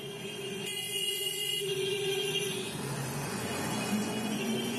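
Busy town street traffic: motor vehicles running past, with horns sounding in long steady tones.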